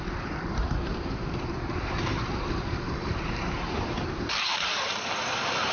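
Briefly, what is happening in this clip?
HO-scale model train running on a layout, a low steady rumble of wheels and motor.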